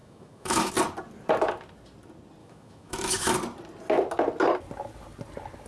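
A hand-operated jakdu, a hinged lever-blade cutter, crunching through hard, woody dried sanghwang mushroom. There are five short, sharp cuts spread over about four seconds, with a pause in the middle.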